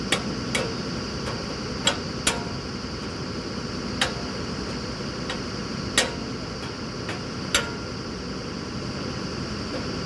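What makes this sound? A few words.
hammer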